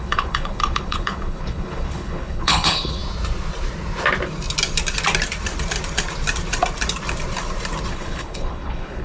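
Wire whisk beating eggs in a stainless steel bowl, a fast run of light clicks of the whisk against the metal in the second half. Earlier come lighter taps as dry mustard powder is shaken from a small glass jar into a measuring spoon, and one ringing metal clink about two and a half seconds in.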